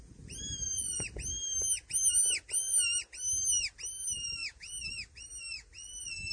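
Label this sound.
fox whistle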